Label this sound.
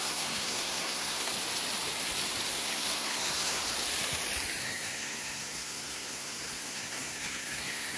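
waterfall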